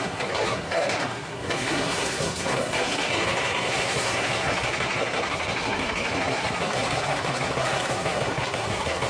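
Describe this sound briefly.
Hydraulic breaker on a demolition excavator hammering concrete in a fast, steady rattle over the diesel engines running.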